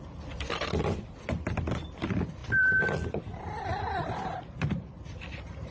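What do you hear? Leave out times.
Hard plastic rings knocking and clattering onto a toy ring-stacker as a blue-and-gold macaw stacks them, with scattered clicks and knocks throughout.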